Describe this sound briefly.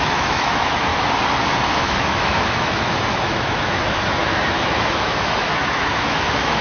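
Boeing 777-200ER's GE90 jet engines running as the airliner rolls out and slows on a wet runway after landing.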